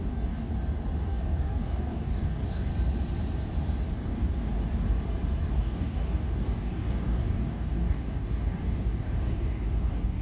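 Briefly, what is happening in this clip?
EP2K electric locomotive and its passenger coaches rolling past, with a steady low rumble of wheels and running gear on the rails.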